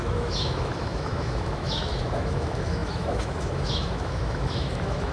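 A metal spoon stirring mustard-sauce hilsa curry as it simmers in a clay pot, with a short scrape about every second over a steady low noise.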